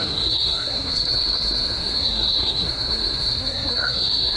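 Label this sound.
insects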